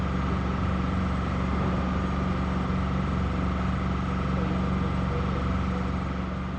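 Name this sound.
engine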